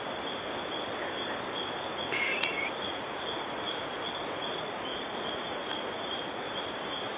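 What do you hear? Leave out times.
Steady forest ambience: a continuous pulsing insect trill on one high note over an even background hiss.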